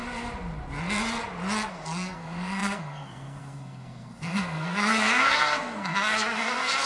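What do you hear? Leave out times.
Off-road rally buggy's engine racing past, revving up and dropping back again and again through gear changes and lifts.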